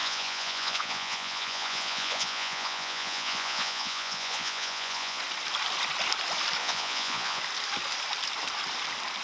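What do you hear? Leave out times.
Sea water churning and splashing steadily as a crowd of Antarctic fur seal pups swims and dives at the surface, with scattered small sharp splashes throughout.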